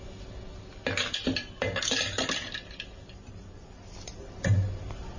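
Ice cubes dropped into a stainless steel mixer jar of milk, clinking against the metal in a quick run of hits lasting about two seconds. One more duller knock comes near the end.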